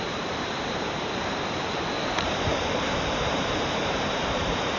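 Steady rushing of whitewater churning below a river weir, close to the microphone.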